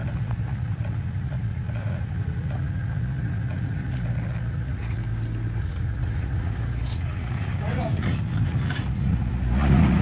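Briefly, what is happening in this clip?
Jeep engine idling steadily while the Jeep sits on rocks.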